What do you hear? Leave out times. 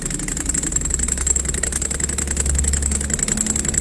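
Homemade free-piston Stirling engine running, heated by a small flame at one end of its tube, its piston rattling rapidly back and forth.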